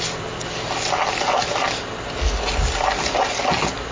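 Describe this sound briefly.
Light clicks and knocks of hands working groundbait in a small plastic bowl.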